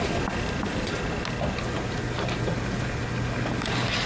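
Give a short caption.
Scattered light clicks and ticks.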